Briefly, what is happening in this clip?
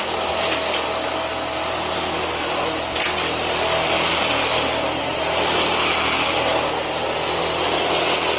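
Stick vacuum cleaner running over a thick shag rug.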